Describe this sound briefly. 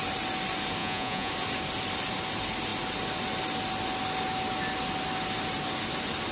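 Enamelled flat copper wire production machinery running: a steady mechanical hum with a constant whining tone.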